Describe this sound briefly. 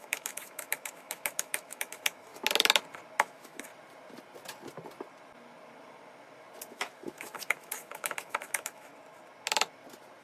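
Hands mixing and squeezing seasoned pieces of firm tofu in a plastic mixing bowl.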